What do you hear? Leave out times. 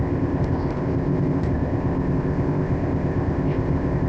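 Steady cabin noise of an airliner in flight: an even roar of engines and rushing air over a low hum, unchanging throughout, with faint voices in the background.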